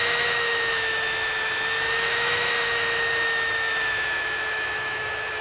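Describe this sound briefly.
Power drill spinning a 7/8-inch auger bit down into field soil, with a steady motor whine. A short burst comes first.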